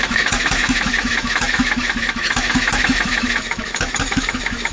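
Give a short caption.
Lidan 5 hp single-cylinder hot-bulb (semi-diesel) marine engine running steadily, each firing stroke a sharp knock in an even, unhurried beat.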